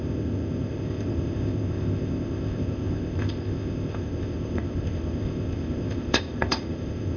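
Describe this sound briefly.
Chopsticks stirring dumpling filling in a ceramic bowl.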